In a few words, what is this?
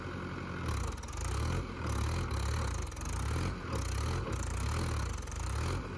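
tractor engine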